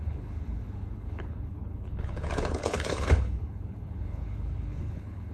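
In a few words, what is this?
plastic packaging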